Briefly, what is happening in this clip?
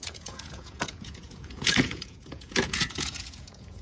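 Dry wooden branches snapping as they are broken underfoot and by hand.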